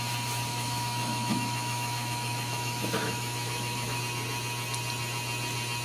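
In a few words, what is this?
electrical hum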